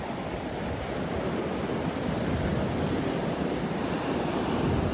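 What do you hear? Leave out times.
Surf breaking and washing up a sandy beach.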